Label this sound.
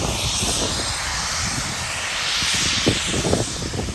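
steam locomotive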